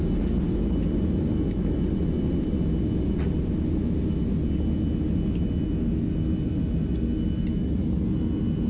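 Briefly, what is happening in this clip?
Jet engine noise out on the airport apron, with a high whine that falls slowly in pitch.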